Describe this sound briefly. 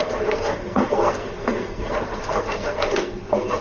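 Spatula stirring thick sauce in a steel kadhai: scraping strokes over the pan's bottom, with irregular sharp knocks against the metal.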